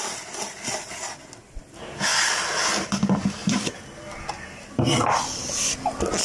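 A mixer jar and its clear lid being handled on a worktop: light knocks and scrapes, with louder knocks about four and a half seconds in and just before the end.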